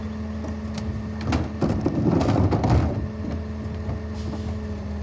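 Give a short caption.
Peterbilt Leach rear loader garbage truck working: the diesel engine idles.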